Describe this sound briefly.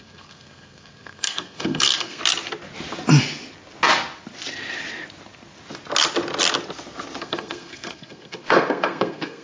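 Hand tools working on motorcycle front brake calipers: a string of short bursts of mechanical clicking and knocking, with brief near-silent gaps between them.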